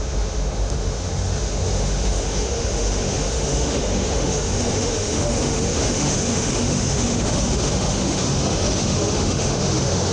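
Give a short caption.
Wengernalpbahn electric rack-railway train passing close by, its wheels running on the rails.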